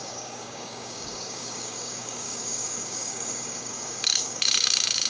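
Hand-held fidget spinner whirring as it spins between the fingers, a steady high-pitched hiss. A little over four seconds in comes a sharp click, then a rapid rattle of clicks that thins out near the end.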